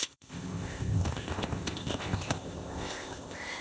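Rustling and several sharp clicks of an earphone being fitted into the ear and handled against the microphone, after a brief cut-out in the sound near the start.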